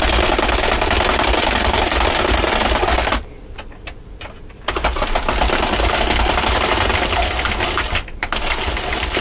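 Sentro 22-needle circular knitting machine with a replacement gear and handle assembly being hand-cranked under yarn tension, a rapid rattling run of needle clicks as the carriage goes round. It cranks for about three seconds, pauses for over a second, then cranks again for about five seconds and stops near the end.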